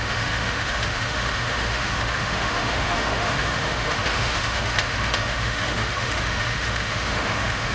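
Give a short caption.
Rotax 912 ULS four-cylinder boxer engine of a Sling 2 light aircraft running steadily at low power with a pulsing throb from the turning propeller. A few sharp clicks sound over it.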